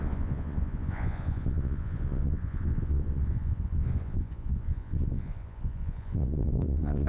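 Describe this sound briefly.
Wind buffeting the microphone of a camera mounted on a moving road bicycle: a loud, uneven low rumble.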